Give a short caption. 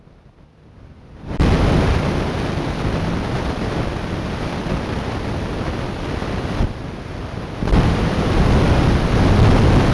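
Strong wind buffeting the microphone.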